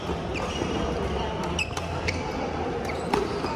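Badminton rally: rackets strike the shuttlecock with several sharp cracks, the loudest about one and a half seconds in and again about three seconds in. Shoes squeak briefly on the court floor, over a background of chatter from the hall.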